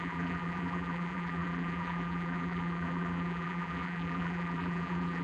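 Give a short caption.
Westinghouse WGen20000 portable generator's 999 cc V-twin OHV engine running steadily with eco mode off, an even engine drone with a constant hum.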